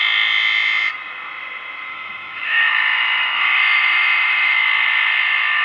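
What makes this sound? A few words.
glass cutting wheel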